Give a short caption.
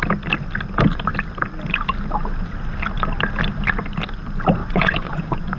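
Sea kayak being paddled: paddle blades dipping and splashing, water lapping and dripping against the hull in many small irregular splashes over a steady low rumble.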